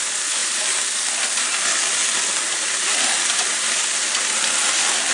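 Lamb chops and lamb steaks sizzling on a hot gas grill: a steady frying hiss. Grease flare-ups are burning under the meat, which the cook puts down to the olive oil in the marinade.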